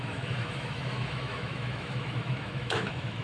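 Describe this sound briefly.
Spatula scraping thick matar chole out of a non-stick pan into a serving bowl.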